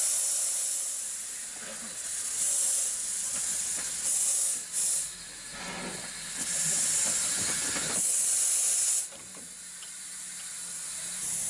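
Narrow-gauge steam locomotive hissing steam in a string of loud bursts that start and stop. The longest burst cuts off sharply about eight and a half seconds in, and the hiss builds again near the end.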